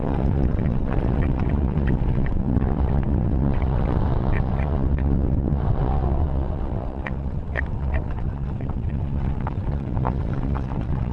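Wind rushing over the camera microphone and tyres rolling over a dirt and gravel trail on a descending mountain bike, with many short high clicks and rattles from the bike scattered through it.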